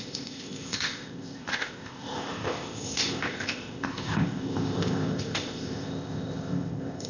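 Thin plastic stencil sheet being peeled off a vase coated in modeling paste: scattered light crackles and ticks of handled plastic, coming irregularly.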